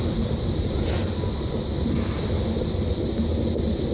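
Steady faint room tone of an empty carpeted room, a low even hiss with a single faint click near the end.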